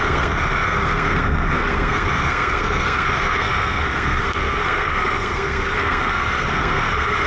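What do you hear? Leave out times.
Wind rushing over a helmet-mounted camera on a Yamaha MT-09 motorcycle at road speed, with the bike's three-cylinder engine running steadily underneath.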